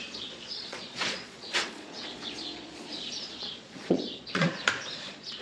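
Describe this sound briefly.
Small birds chirping over and over in a cattle barn, with scattered knocks from the pens and bunks.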